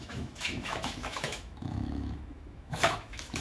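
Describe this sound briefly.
English bulldog making short low growly noises while shaking an object in its mouth, with scattered clicks and knocks from its movements on the wooden floor.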